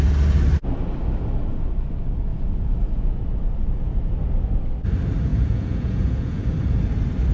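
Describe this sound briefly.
Steady low road and engine rumble heard inside the cabin of a moving van, its tone changing abruptly several times.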